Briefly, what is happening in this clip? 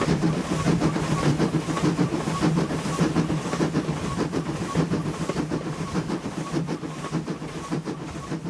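LB&SCR E4 class 0-6-2 tank locomotive working its train, its exhaust beats coming fast and even, with the coach wheels clattering along the rails; heard from an open front window of the leading coach.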